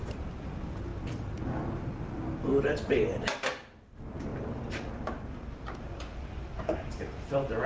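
Light knocks and clatter of metal transmission parts being handled on a workbench as the oil pan is lifted off and set aside, with a brief drop-out in the sound about three and a half seconds in.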